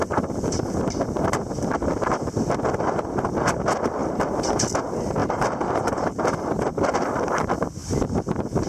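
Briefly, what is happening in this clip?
Wind buffeting the microphone on the open deck of a sailing ship, a steady, flickering rush of noise with no clear pitch.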